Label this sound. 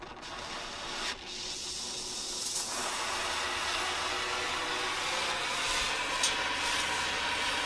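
torch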